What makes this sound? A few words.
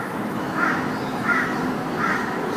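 bird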